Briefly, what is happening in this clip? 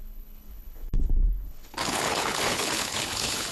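Milo Duo cereal poured from its plastic bag into a bowl.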